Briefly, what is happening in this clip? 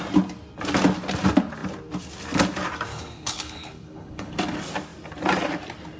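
Handling noise from hand work on a dishwasher's electrical hookup: irregular rustles, clicks and knocks as wires and parts are handled at the junction box.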